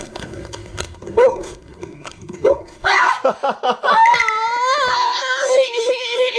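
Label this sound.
laughter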